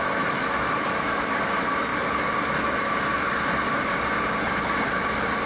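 Drill press running steadily, its motor and spindle giving an even hum with a faint high tone, no change or cutting bites to be heard.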